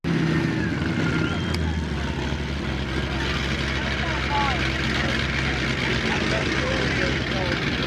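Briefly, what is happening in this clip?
Heavy vehicle engines running, their pitch stepping up and down as they rev, under the chatter of a crowd of onlookers.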